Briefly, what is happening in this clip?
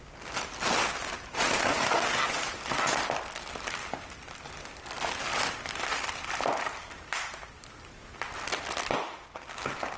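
Thin plastic packaging crinkling and crackling in irregular bursts as a capuchin monkey chews and pulls at an air-cushion bag.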